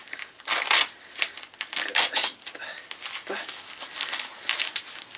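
Hook-and-loop (Velcro) waistband closure on polyester MMA shorts being pulled open and pressed shut, with fabric rustling: several short rips, the loudest about half a second in.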